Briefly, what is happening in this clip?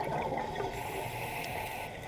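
Scuba diver's regulator breathing underwater.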